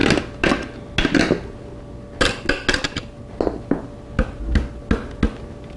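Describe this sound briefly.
A potato being grated on a metal box grater.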